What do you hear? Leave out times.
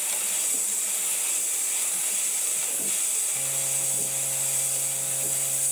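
Sandblast cabinet gun blasting abrasive against a rusty sheet-steel toy part, a steady high hiss of air and grit stripping rust and paint to bare metal.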